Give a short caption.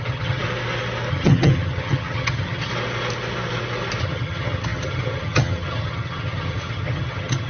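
Scattered knocks and clicks of steel tool parts being handled and set into a steel vise fixture.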